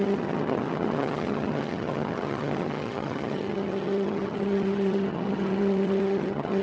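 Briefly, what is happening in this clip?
RC airplane's motor and propeller heard from an onboard camera, running at a steady pitch.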